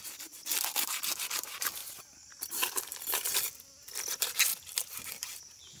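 A knife cutting and scraping through a large tuna's skin and flesh behind the head: a series of scraping strokes mixed with sharp clicks, at an uneven pace.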